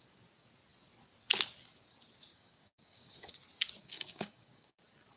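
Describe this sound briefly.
Toy poodle puppies shifting and settling on soft bedding.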